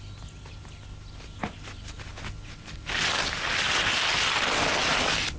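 Fight-scene sound: scattered footsteps and scuffles on dirt, with one sharp hit a little before one and a half seconds in. About two and a half seconds in, a loud rushing burst of noise sets in and lasts roughly two and a half seconds.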